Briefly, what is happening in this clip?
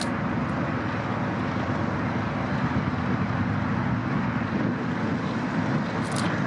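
Diesel locomotives of an approaching BNSF freight train running, a steady engine noise that grows slowly louder as the train draws near.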